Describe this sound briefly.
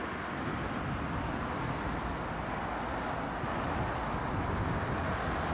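Road traffic: cars driving along the road.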